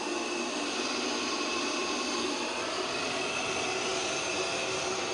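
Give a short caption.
Handheld butane gas torch on a screw-on canister.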